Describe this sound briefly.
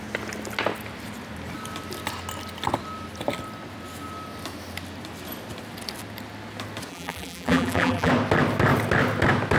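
Grout float tapped quickly and repeatedly on paper-faced glass mosaic tile sheets to seat them in the thinset.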